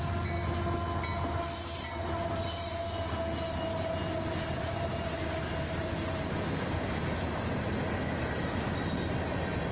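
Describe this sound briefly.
Union Pacific diesel locomotives leading a loaded coal train past at close range, engines running over the steady rumble and clatter of the wheels on the rails.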